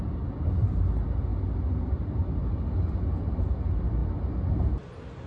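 Steady low rumble of road and wind noise from a vehicle travelling at highway speed, which cuts off abruptly about four and a half seconds in.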